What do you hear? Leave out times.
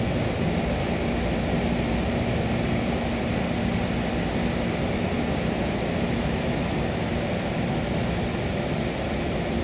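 Cessna 172's piston engine and propeller droning steadily, heard from inside the cabin during the landing approach.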